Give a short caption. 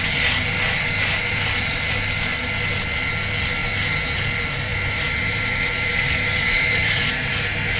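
Xiaomi Mijia S300 three-head rotary electric shaver running while shaving two-day stubble dry: a steady motor hum with a high-pitched whine.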